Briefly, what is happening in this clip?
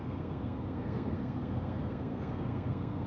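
A steady low rumbling noise at an even level.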